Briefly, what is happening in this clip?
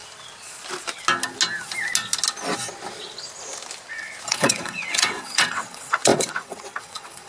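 Steel spanner working on the rear brake caliper bolts, metal clicking and clinking against the caliper.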